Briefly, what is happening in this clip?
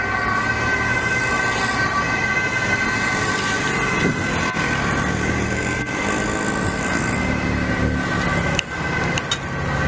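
Two-tone sirens of several emergency vehicles overlapping, each switching between a high and a low note.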